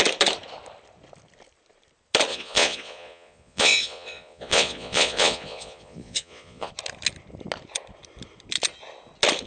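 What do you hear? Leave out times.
Beretta 92F 9mm pistol fired in rapid strings of several shots with short pauses between strings. Some hits leave a brief ringing from steel plate targets.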